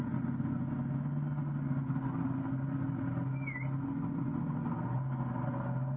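Pickup truck engine running steadily as the truck drives past at low speed.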